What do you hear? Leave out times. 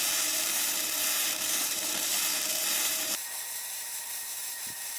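Flux-core MIG arc from a Bestarc multiprocess welder, sizzling steadily while a bead is laid.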